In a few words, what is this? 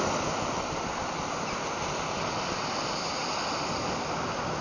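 sea waves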